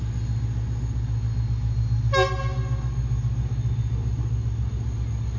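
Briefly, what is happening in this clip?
Coaches of a train rolling past as the rake pulls out.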